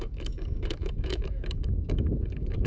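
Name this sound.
ratchet wrench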